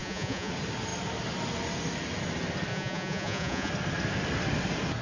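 Street traffic: scooter and car engines running close by, a steady rumble with no single event standing out.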